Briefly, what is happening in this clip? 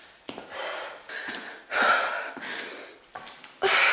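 A woman breathing hard from exertion.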